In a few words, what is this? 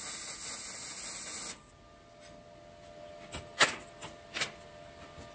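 welder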